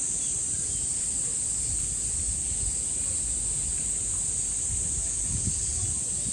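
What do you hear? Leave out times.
Steady high-pitched drone of insects over a low outdoor rumble.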